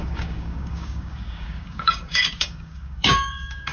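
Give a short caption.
Scattered metallic clinks and clicks of hand tools and bolts being worked against the electric motor's steel mounting bracket while the bolts are refitted, a few of them ringing briefly.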